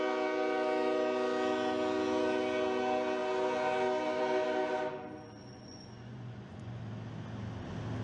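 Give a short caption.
Canadian Pacific diesel freight locomotive's multi-note air horn.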